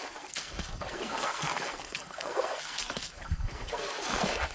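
Footsteps wading through shallow standing swamp water and brush: irregular sloshing and splashing with small knocks and thuds.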